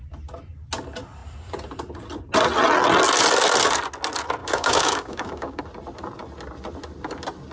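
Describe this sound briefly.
Vintage Eldon Bowl-A-Matic toy bowling machine working its cycle.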